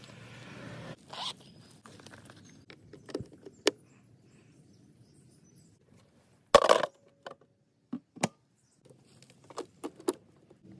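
A zipper on a solar panel's carrying case is drawn open with a rasp, followed by scattered clicks and knocks of gear being handled, and one louder clatter about six and a half seconds in. Near the end a steady low hum sets in.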